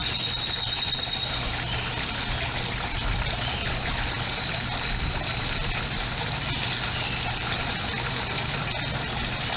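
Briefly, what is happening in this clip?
Backyard koi pond water trickling steadily, over a low steady hum.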